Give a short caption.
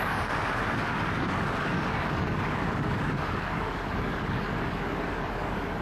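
Diesel freight locomotive approaching slowly.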